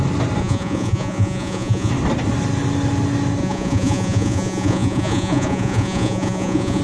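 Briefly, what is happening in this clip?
Sumitomo 490 excavator's diesel engine running steadily while it digs, heard from inside the cab as a loud, constant drone holding one pitch.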